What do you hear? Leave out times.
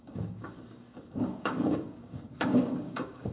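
Wrench turning a freshly loosened mounting bolt out of an over-the-range microwave's metal bracket: irregular metal clicks, knocks and scraping.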